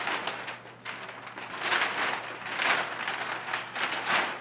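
Large brown paper yard-waste bag being unfolded and shaken open, the stiff paper rustling and crinkling with sharp crackles.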